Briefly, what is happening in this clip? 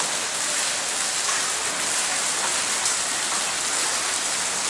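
Heavy hail mixed with rain pelting stone paving and a wet street, a dense, steady noise that swells slightly now and then.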